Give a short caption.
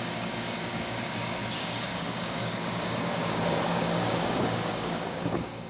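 Old Goodman packaged HVAC unit running, its top condenser fan blowing air steadily over a constant low hum.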